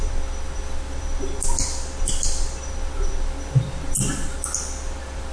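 Computer mouse button clicking a few times, single and paired clicks spaced a second or two apart, over a faint steady hum.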